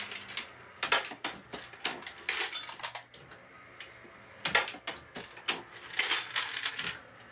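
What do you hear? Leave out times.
Mark 7 650 Pro automated reloading press cycling smoothly while processing 9mm brass. Brass cases clink and rattle through the feeder and press.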